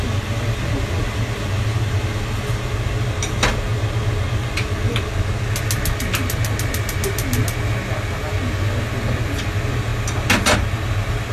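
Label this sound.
tap water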